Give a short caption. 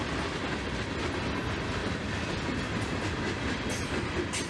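Loaded freight cars rolling past at speed: a steady rumble of steel wheels on rail, with clickety-clack over the rail joints and a few sharp clicks.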